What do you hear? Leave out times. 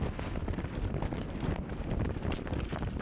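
Full-suspension enduro mountain bike ridden fast down a rough, dry dirt trail: tyres rumbling over ruts and roots, with a constant rattle of quick knocks and clatter from the bike over the bumps.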